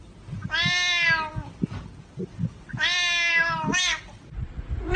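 A cat meowing: two long, drawn-out meows about two seconds apart, then a short one near the end.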